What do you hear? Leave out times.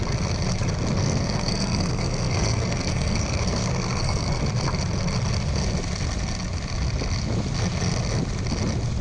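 Wind buffeting the microphone in a steady heavy rumble, with water rushing and hissing along the hulls of a Hobie 16 catamaran sailing at speed, near 20 knots.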